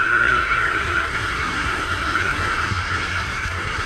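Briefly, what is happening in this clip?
Motorcycle riding at speed: heavy wind rumble on the camera microphone over a running engine, with a steady high tone.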